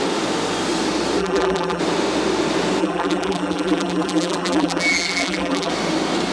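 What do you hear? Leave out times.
Forway WS65 skid steer loader's engine running steadily as the machine drives about and works its bucket.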